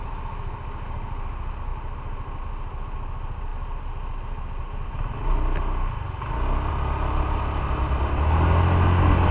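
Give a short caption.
Motorcycle engine running low and steady.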